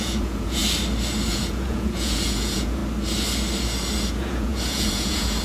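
A person blowing through a drinking straw onto wet acrylic paint: a run of about five breathy puffs, each just under a second long, with short pauses between them.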